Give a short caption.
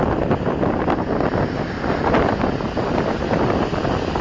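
Atlantic surf breaking and washing up a shingle beach, with wind buffeting the microphone.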